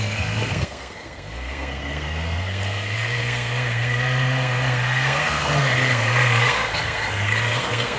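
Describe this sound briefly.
Small mini-tractor engines revving and labouring through mud, the pitch rising and falling with the throttle.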